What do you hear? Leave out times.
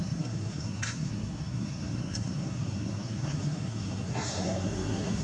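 Steady low rumble of road traffic.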